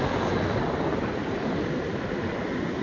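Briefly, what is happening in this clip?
Steady rush of wind and road noise from a moving motor scooter, with a faint steady high whine.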